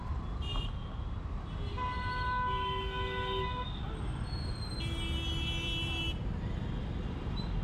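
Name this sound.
traffic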